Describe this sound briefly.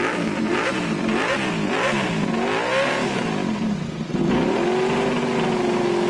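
Ducati Desmosedici RR's V4 engine idling just after start-up and being revved with the throttle.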